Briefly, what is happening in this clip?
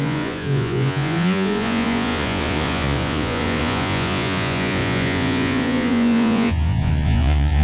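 Off-road racing buggy's engine revving hard and unevenly, its pitch rising and falling repeatedly as it claws up a steep dirt bank.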